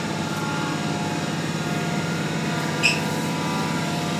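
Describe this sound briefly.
Steady running noise of a passenger train heard from inside the carriage, with a constant low hum.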